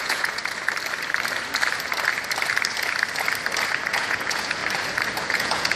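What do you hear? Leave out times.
Audience applauding: steady, continuous clapping from many spectators.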